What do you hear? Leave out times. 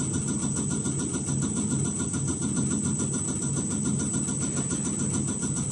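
Common rail injector test bench running an injector test: its motor and high-pressure pump run steadily under a rapid, even ticking from the injector being fired, with a steady high-pitched whine over it.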